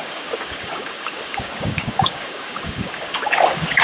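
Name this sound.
water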